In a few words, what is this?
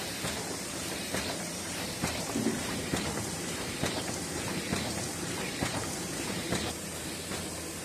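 printing press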